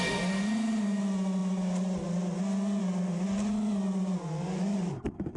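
Brushless motors of a 5-inch FPV racing drone, heard through its onboard camera, humming steadily at low throttle with small wavers in pitch. A little after four and a half seconds in there are a few knocks as it touches down, and the motors spin down and stop.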